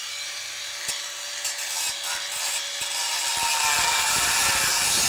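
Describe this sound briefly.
Angle grinder cutting steel, a loud rasping hiss with a steady high whine.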